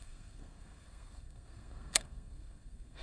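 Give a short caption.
Low wind rumble on an action-camera microphone.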